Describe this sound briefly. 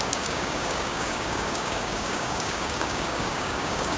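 Gentle, steady rain: an even hiss with scattered sharp ticks of single drops.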